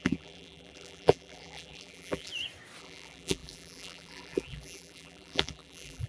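Footsteps on a stony mountain trail, a short knock about once a second, with a few faint bird chirps.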